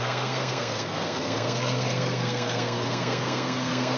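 Engines of several battered cars running laps on a short asphalt oval: a steady engine drone over a haze of track noise.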